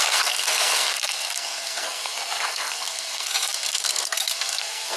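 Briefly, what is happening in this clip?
Boat trailer rattling and its tyres crunching over gravel as it is towed, with crackling and sharp knocks throughout.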